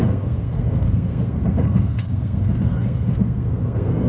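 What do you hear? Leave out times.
Running noise of a passenger train heard from inside the carriage: a steady low rumble of wheels on the rails, with a few sharp clicks from rail joints.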